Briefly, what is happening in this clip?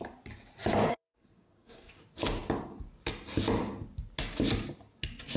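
Kitchen knife cutting peeled taro into chunks on a wooden chopping board.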